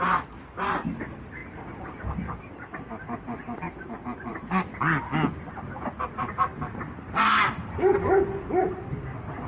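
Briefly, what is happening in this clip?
Domestic African and Toulouse geese honking in short calls, a few loud ones standing out above softer calls in between.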